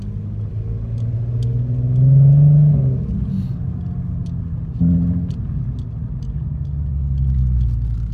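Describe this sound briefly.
Volkswagen Golf R32 Mk5's 3.2-litre VR6 engine, heard from inside the cabin.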